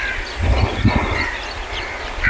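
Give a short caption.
A crow cawing.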